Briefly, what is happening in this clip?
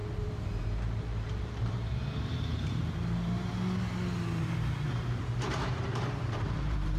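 Caterpillar hydraulic excavator's diesel engine running steadily as it digs and swings.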